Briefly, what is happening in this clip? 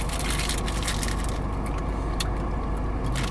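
Idling car engine and air-conditioning fan, a steady hum and hiss heard inside the cabin, with scattered crinkly clicks from paper wrappers being handled.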